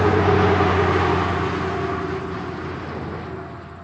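City street traffic noise with a steady engine hum, fading out gradually over the few seconds.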